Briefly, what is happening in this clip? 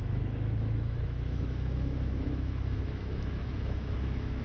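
Motorcycle riding along a street, heard from on the bike: its engine runs steadily under a constant rush of wind and road noise.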